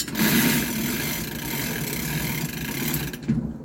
Sound effects > Other mechanisms, engines, machines
CLOCKMech-Samsung Galaxy Smartphone, CU Grandfather Clock Winding Nicholas Judy TDC
A grandfather clock winding.